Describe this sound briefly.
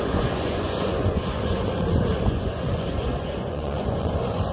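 Steady aircraft engine noise with no clear tone, with wind rumbling on the microphone.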